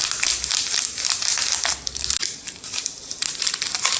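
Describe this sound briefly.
Plastic instant-noodle wrapper and a paper soup-powder sachet crinkling and rustling as they are handled and torn at, in several bursts with short pauses between.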